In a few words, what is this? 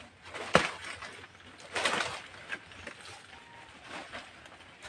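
chopping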